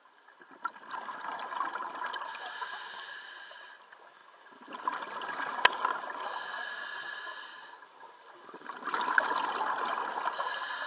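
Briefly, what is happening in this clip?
A scuba diver breathing through a regulator, heard underwater.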